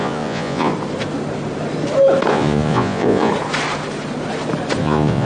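Tennis ball hit back and forth in a clay-court rally: a series of sharp racket strikes at uneven intervals, the loudest nearly three and a half seconds in, over faint crowd noise.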